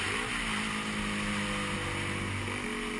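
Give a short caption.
1972 Honda CB350's parallel-twin engine pulling hard at race speed, heard from the rider's helmet camera. Its pitch climbs slowly over long stretches and breaks sharply a few times.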